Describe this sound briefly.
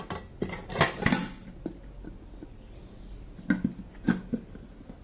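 A plate and a metal tube cake pan clink and knock as the pan is turned over onto the plate and handled to release the cake.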